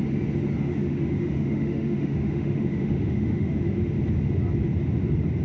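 Steady low rumble of an airliner taxiing, heard from inside the cabin, with a faint steady high whine. It grows slightly louder in the second half.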